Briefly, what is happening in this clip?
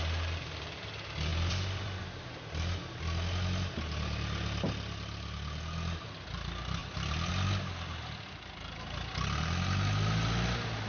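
Diesel engine of an ACE mobile crane running, its speed rising and falling again and again as the hydraulics lift and swing a heavy log onto a lorry.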